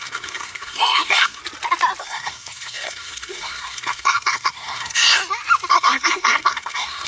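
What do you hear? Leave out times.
Water pouring from a garden hose into a plastic wading pool, a steady trickle and splash.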